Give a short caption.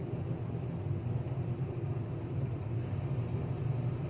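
Steady low background hum with a faint hiss, unchanging throughout.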